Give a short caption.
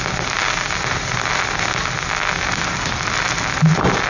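Vinyl record surface noise from a turntable stylus riding the groove.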